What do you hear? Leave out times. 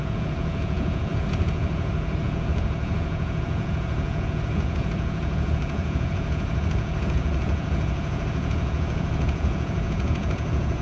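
JR 211-series electric train running at speed, heard from inside the carriage.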